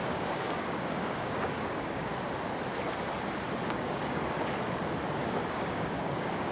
石門區德茂里, New Taipei City - the waves
at the seaside, Sound of the waves
Zoom H2n MS+XY
New Taipei City, Taiwan, 17 April